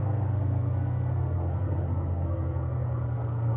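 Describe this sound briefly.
Fire engine siren on the move.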